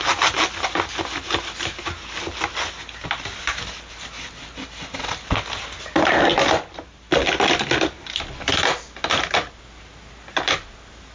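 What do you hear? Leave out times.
Plastic makeup tubes, lipsticks and a powder compact clicking and clacking as they are set down and shuffled in hard white plastic drawer bins, a run of irregular light knocks. It follows a stretch of softer rubbing as a bin is wiped out.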